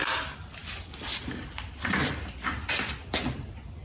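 Several sharp metal clanks and knocks as hand tools are handled and fitted to a cast-iron engine block, the loudest about a quarter second in and three more in the second half.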